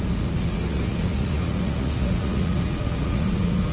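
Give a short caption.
Electric suburban train in an underground station: a steady hum under a loud hiss.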